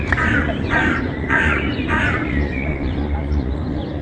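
Crow cawing four times in quick succession, harsh rasping calls about half a second apart, over a steady low background hum.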